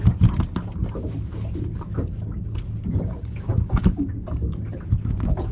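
Irregular clicks, knocks and rustling from handling a small pinky snapper in a landing net while it is unhooked with pliers, over a steady low hum.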